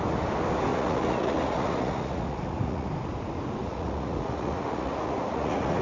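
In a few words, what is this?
sea waves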